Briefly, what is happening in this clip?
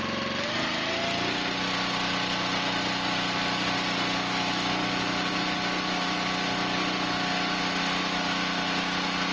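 Split-Fire 2265 log splitter's small gas engine running steadily.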